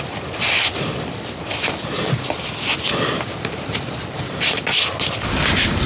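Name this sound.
rustling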